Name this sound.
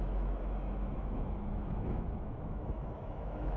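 truck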